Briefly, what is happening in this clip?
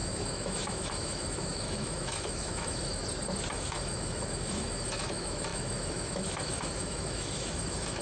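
Scattered sharp clicks and knocks over a faint, steady high-pitched whine and a low rumble.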